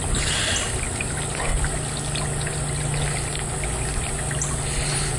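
Steady trickling water noise with a low steady hum underneath, cutting off abruptly near the end.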